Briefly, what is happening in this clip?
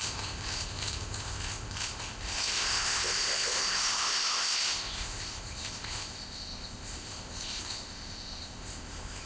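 Thousands of plastic dominoes toppling in a chain reaction: a continuous clicking clatter.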